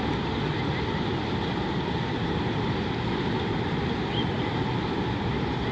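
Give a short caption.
Steady low outdoor background noise with scattered short bird calls.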